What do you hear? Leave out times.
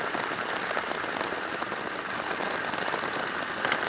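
Wind rushing over the camera's microphone on a moving trike: a steady hiss with occasional crackles and clicks.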